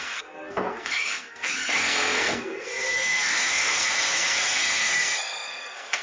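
A cordless drill-driver drives screws into plasterboard in short bursts, each with a rising whine as the motor spins up. About two and a half seconds in, a plunge circular saw on a guide rail cuts a board with a steady whine for about two and a half seconds, then winds down.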